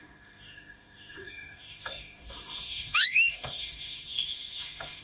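Caged canaries chirping softly. A little before three seconds in, a loud call sweeps sharply upward, and it runs straight on into a continuous high twittering warble.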